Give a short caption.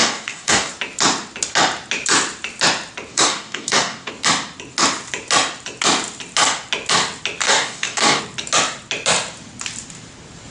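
Hand chisel being struck with a mallet into limestone.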